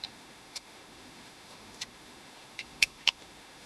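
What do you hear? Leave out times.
Scattered small clicks and taps of a screwdriver turning the lever-adjuster screw of an electric hair clipper, metal tool against metal and plastic, at irregular intervals over a faint steady hum.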